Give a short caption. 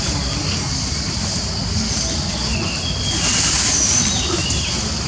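Steady high-pitched insect chorus, with scattered short chirps and a low outdoor rumble.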